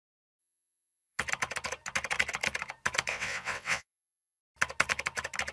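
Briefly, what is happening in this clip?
Computer keyboard typing.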